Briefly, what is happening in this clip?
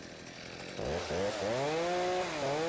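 Gasoline chainsaw running.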